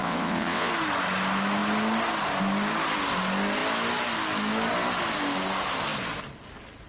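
Toyota 86's flat-four engine revving up and down while the car drifts in circles on a wet surface, over a steady hiss of tyres spinning through water. It cuts off suddenly about six and a half seconds in.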